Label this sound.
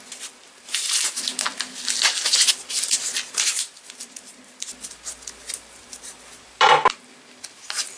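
masking tape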